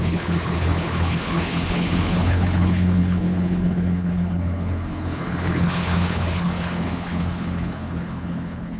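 Diesel multiple unit pulling out of the platform, its engines running under power with a steady low drone. A rushing hiss comes in about five and a half seconds in, and the sound fades as the train draws away.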